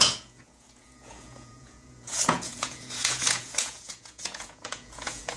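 A folded paper instruction sheet rustling and crackling as it is handled and unfolded: one sharp rustle at the start, then a quiet pause, then a run of crackles from about two seconds in.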